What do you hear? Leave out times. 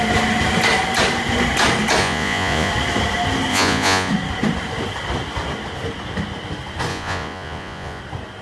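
Aoimori Railway 701 series electric train pulling out and moving off.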